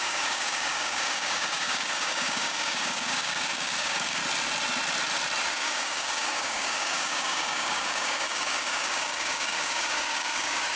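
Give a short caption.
Small corded electric chainsaw running steadily as its chain cuts into the deadwood of a bonsai trunk, its pitch wavering slightly with the load.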